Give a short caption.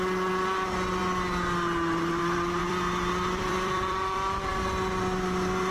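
IAME KA100 100cc air-cooled two-stroke kart engine running at high revs, heard from an onboard camera on the kart. Its pitch holds high, dipping slightly a few times and climbing back as the driver lifts and gets back on the throttle.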